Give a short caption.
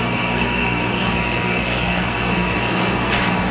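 Microwave oven running with a steady hum.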